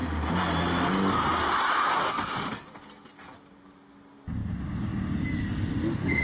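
A Renault Clio rally car's engine running hard through a bend. The engine sound drops away sharply a little under three seconds in, as the car goes off into the roadside ditch. About four and a half seconds in, a classic Porsche 911 rally car's flat-six cuts in loud and keeps running.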